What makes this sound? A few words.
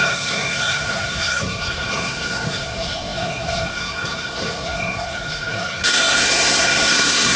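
steam locomotive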